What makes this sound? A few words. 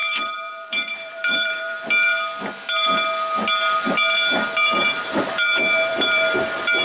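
steam locomotive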